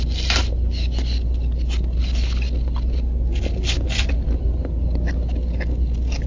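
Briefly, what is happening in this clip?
Large knife cutting and shaving the husk of a coconut.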